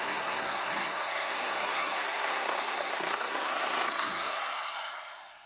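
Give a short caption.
Reciprocating saw cutting through a metal pipe.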